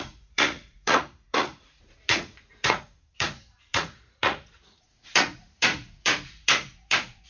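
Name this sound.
hammer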